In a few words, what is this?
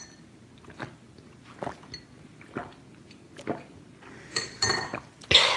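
knocking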